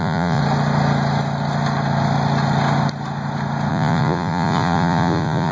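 Rotair Speedy Cutter 1200 remote-controlled tracked flail mower's engine running steadily, dipping briefly about two and a half seconds in.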